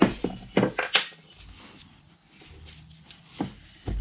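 Brass hammer tapping a pin punch to drive out the roll pin that holds a cam on the power feed's shaft: about four sharp metallic strikes in the first second or so. A few lighter knocks and a dull thump follow near the end.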